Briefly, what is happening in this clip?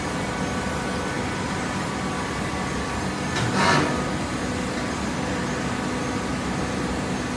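Horizontal hydraulic baler running: a steady hum with several held tones from its hydraulic power unit.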